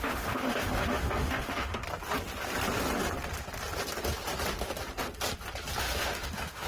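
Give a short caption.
Oak charcoal briquettes poured from a paper bag into the steel charcoal hopper of a Masterbuilt Gravity Series 1050, a dense rattling clatter of briquettes tumbling onto metal and onto each other. A few separate knocks come first.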